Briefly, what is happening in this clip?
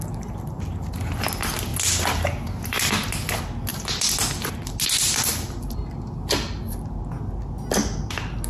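Pink glitter jelly cube slime, clear-glue slime with cut-sponge cubes, being stretched, squeezed and poked by hand. It gives scattered sharp pops and clicks as the cubes and air pockets are squeezed.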